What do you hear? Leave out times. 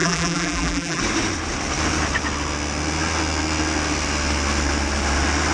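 Cadet racing kart engine heard from on board at racing speed.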